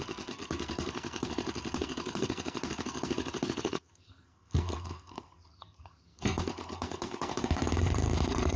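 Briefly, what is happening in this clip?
Microcosm M25 model four-stroke sideshaft hit-and-miss gas engine running, a rapid train of small exhaust pops and mechanical ticking.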